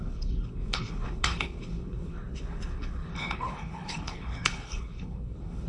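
Spoons and forks clinking and scraping on ceramic dinner plates during a meal, in scattered sharp clicks over a steady low hum.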